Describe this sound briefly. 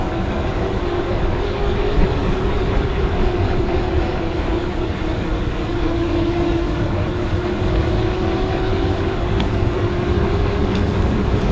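Electric motor of a custom e-bike whining steadily under way, its pitch slowly rising as the bike gathers speed, over a constant rumble of wind and tyre noise on tarmac.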